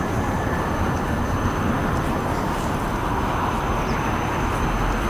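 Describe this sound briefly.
Steady roar of road traffic and city noise from a busy street.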